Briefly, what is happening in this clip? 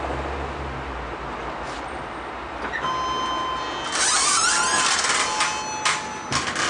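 City street traffic with vehicles passing.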